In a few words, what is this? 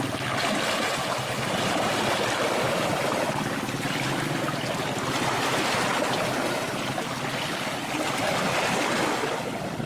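waves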